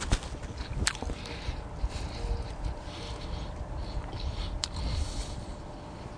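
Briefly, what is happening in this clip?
Close-miked eating of Popeyes fried chicken and fries.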